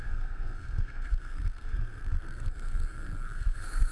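Wind buffeting an action camera's microphone on a boat in rough seas, in gusty low rumbles, over a steady higher hiss of wind and water.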